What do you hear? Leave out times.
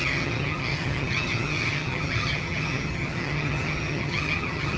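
Dawn chorus of many birds calling at once, with a few sharper chirps standing out.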